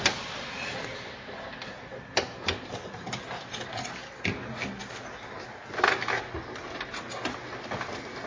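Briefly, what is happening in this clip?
Scattered clicks and knocks of hands handling power cables and connectors inside an open desktop PC case.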